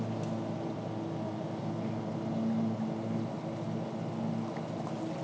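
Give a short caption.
Rear-load garbage truck's hydraulic packer cycling: the Mack CV713's diesel engine and hydraulic pump running steadily under load, with a few sharp metal clanks from the packer mechanism.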